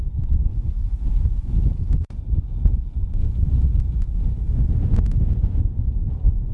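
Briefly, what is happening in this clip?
Wind buffeting the microphone: a gusty, fluctuating low rumble.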